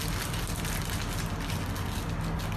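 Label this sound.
snack wrapper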